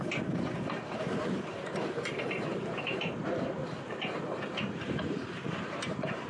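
Steel chain and hook on a boat trailer's bow being worked loose by hand: irregular light metallic clicks and chain rattles over a steady background hiss.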